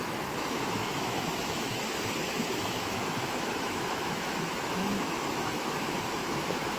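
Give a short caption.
Shallow rocky stream rushing over stones: a steady, even wash of running water.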